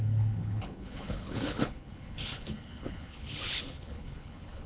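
Pieces of cotton fabric rustling as they are handled and moved, in three soft rustles. A steady low hum cuts off within the first second.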